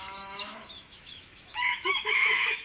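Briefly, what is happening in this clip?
Domestic chickens calling and clucking.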